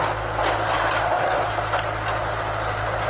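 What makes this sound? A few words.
excavator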